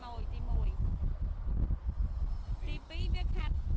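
A person speaking, with pauses, over a loud, steady low rumble.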